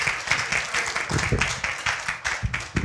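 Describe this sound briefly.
Congregation applauding after a poem.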